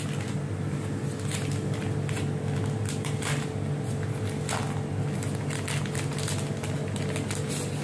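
Small cardboard-and-plastic webcam packaging being opened and handled: scattered clicks and short rustles as the inner tray slides out of the box, a few sharper clicks among them. A steady low hum sits underneath.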